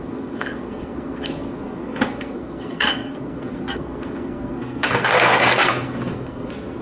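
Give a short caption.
Crackers and a cardboard cracker box being handled, with light taps and clicks as crackers are set on a ceramic plate.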